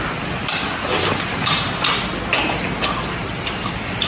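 Chopsticks clicking against porcelain bowls: about half a dozen short, sharp clicks at irregular intervals as food is picked from a small rice bowl and noodles are lifted from a large ceramic tureen.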